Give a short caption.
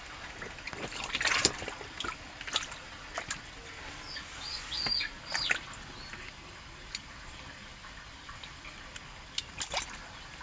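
Large frogs splashing in shallow water as they lunge at floating feed pellets: irregular sharp splashes and plops, some in quick pairs, over a faint steady hiss.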